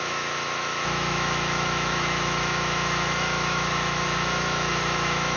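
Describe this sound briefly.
Small gas engine of a Black Diamond hydraulic log splitter running steadily, with a few faint knocks.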